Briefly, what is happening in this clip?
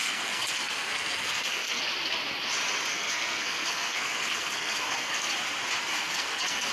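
Heavy rain mixed with hail pelting a tin roof: a dense, steady hiss peppered with many sharp ticks of hailstones striking.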